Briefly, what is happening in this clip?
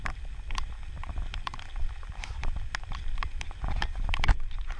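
Strong wind buffeting the microphone in the rain, a constant low rumble broken by many irregular crackling clicks.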